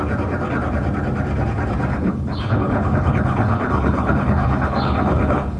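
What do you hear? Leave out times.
A small hand brush scrubbing rust off a small steel knife blade held flat on concrete.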